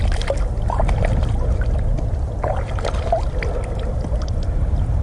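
Shallow river water sloshing and splashing around hands as a carp is let go at the water's edge, with scattered small splashes over a steady low rumble.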